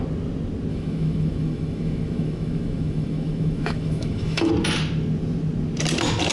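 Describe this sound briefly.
AKM rifle (7.62×39 mm) fired through a Silent-Steel Immortal suppressor.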